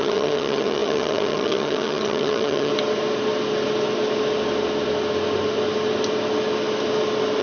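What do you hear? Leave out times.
Steady machine hum with one constant tone and an even hiss, like a fan or air conditioner running. A few faint ticks come through from a small screwdriver working the bass's bridge saddle screws.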